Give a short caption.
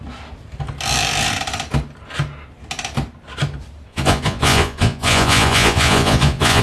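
Monarch Pioneer portable typewriter being typed on.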